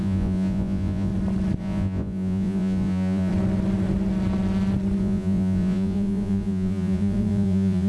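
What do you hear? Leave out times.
Multirotor drone's electric motors and propellers humming loudly and steadily, heard from the camera mounted on the drone, with small shifts in pitch as the motors change speed.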